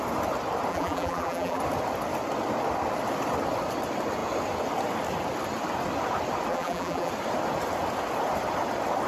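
Steady rolling noise of a 7.5-inch gauge ride-on train's wheels running on the rails, heard from aboard one of its cars.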